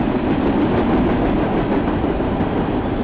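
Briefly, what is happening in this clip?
Freight train cars rolling past on the rails: a steady rumble of steel wheels, with a rapid run of sharp clicks and clatter as the wheels cross rail joints.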